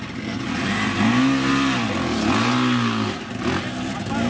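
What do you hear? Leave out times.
Dirt bike engines revving up and easing off again and again as the bikes ride the enduro circuit.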